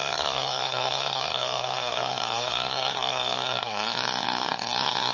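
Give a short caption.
Two-stroke chainsaw cutting through a felled albasia log, the engine held at steady high revs while the chain is in the wood.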